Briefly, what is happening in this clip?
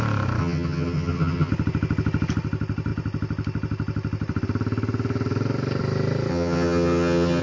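Honda TRX300EX ATV's single-cylinder four-stroke engine running through an FMF PowerCore 4 exhaust.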